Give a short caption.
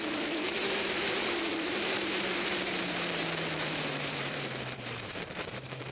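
Motorcycle engine heard from a camera mounted on the bike, with wind rushing over the microphone. It runs steadily.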